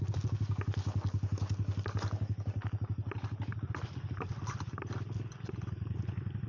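Small underbone motorcycle's engine running with an even low putter, loud at first and slowly fading as it pulls away. Footsteps crunch on gravel over it.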